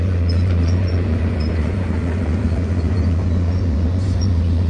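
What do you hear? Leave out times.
Heavy diesel engines of a Komatsu crawler bulldozer and a dump truck working under load, a steady low drone.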